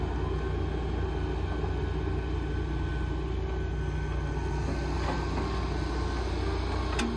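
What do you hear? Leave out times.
Large excavator's diesel engine running steadily under work.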